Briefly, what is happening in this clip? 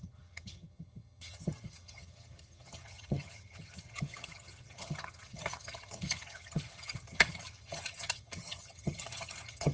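Gloved hand kneading raw pork chops in a thick sauce in a stainless steel bowl: wet squelching and smacking with irregular sharp clicks.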